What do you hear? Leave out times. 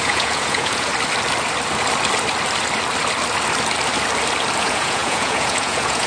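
Sand-and-water slurry from a sand-pumping line rushing down a tarpaulin-lined channel, with a faint steady hum underneath.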